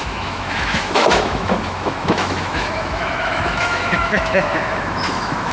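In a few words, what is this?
livestock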